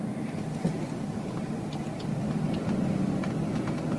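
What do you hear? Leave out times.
Low, steady running noise of a slowly driven vehicle heard from inside the cab, engine and tyres, with a few faint ticks.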